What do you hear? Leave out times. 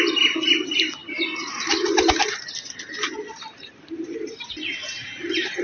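Domestic pigeons cooing.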